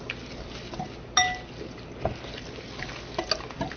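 A utensil stirring liquid in a bowl, mixing red wine vinegar and olive oil, with small scattered clicks. One sharp ringing clink comes about one and a half seconds in.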